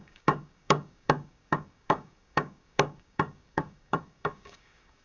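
A mallet tapping a white masonry block about twelve times in an even rhythm, roughly two and a half knocks a second, stopping a second before the end. The knocks bed the block into its adhesive so that the excess glue squeezes out of the joint.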